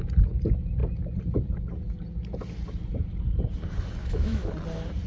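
Small aluminium jon boat under way on a lake: a steady low rumble of wind and water against the hull, with scattered light knocks.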